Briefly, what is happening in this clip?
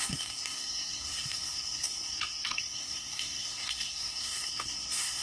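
A steady, high-pitched drone of forest insects, with footsteps crunching and rustling through dry leaf litter in irregular clicks.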